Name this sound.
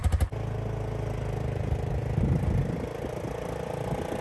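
UTV engine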